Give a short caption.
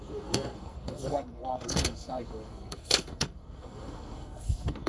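Sewer inspection camera's push cable being pulled back out of the line: a few sharp clicks and knocks with low rumbling handling noise.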